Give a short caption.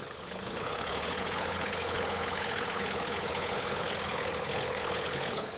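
John Deere compact tractor's diesel engine running steadily while the front loader works loose dirt.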